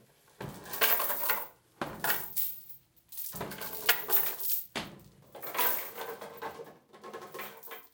Step Bass Chain 2
For 2021 version of Christmas Carol I recorded my own version of the Marley entrance. The steps are enhanced with a piano note and the chain effect is from an actual tow chain.
carol, christmas, entrance, ghost, marley, steps